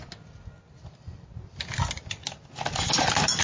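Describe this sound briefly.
Hand-handling noises of small plastic parts: a few sharp clicks, such as the temperature probe's plug being pushed into the thermostat board's socket.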